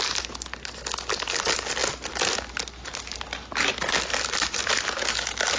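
Plastic wrapping of a Peeps marshmallow candy package crinkling irregularly as it is handled and opened.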